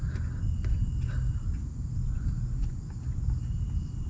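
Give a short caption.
Light metallic clicks and taps of a hand tool working on a truck's front brake caliper hardware, over a steady low outdoor rumble.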